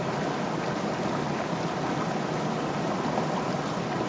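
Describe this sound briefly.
Small rocky stream running steadily, its water splashing over stones in a little cascade below a pool.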